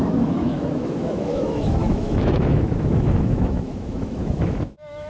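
Wind buffeting the camera's microphone, a loud, steady, low rumble that cuts off abruptly about four and a half seconds in, followed by a brief high-pitched voice.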